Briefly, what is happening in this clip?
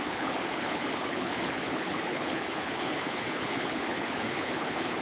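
Heavy rain falling steadily on trees and roofs, a dense, even hiss with no breaks.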